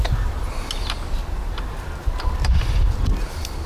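Scattered light metallic clicks and ticks as small 10mm nuts and a socket are handled and fitted by hand onto a lawnmower's plastic recoil starter housing, over a low rumble.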